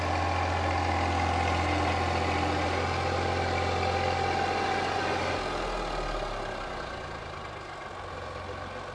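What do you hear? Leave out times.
Massey Ferguson 235 tractor engine running steadily while driving a rear-mounted flail mower through long grass.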